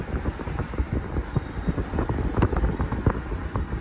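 Car cabin noise while driving slowly: a low rumble of engine and tyres, with frequent small clicks and knocks.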